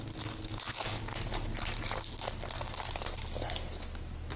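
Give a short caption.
Hockey trading card pack being torn open by hand.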